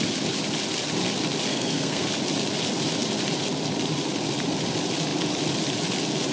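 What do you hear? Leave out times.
Fountain jets splashing onto stone paving.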